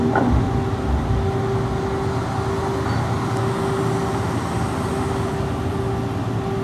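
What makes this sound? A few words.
lorry engine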